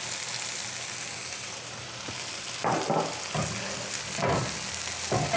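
Oyster mushroom steaks sizzling in freshly drizzled oil in a cast iron skillet, a steady hiss. There are a few sharp clicks and pops in the second half.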